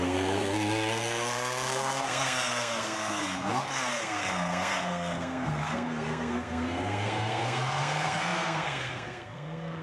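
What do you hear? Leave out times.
Porsche 911 RS 3.0 rally car's air-cooled flat-six engine revving hard, its note repeatedly climbing as it pulls through the gears and dropping off between pulls. There are two abrupt breaks where one pass gives way to the next.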